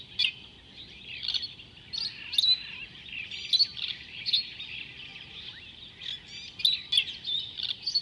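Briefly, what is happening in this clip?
A chorus of birds chirping and calling, with many short, sharp notes overlapping continuously.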